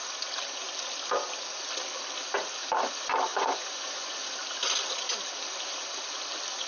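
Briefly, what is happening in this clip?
Tap water running steadily into a stainless steel sink while dishes are washed.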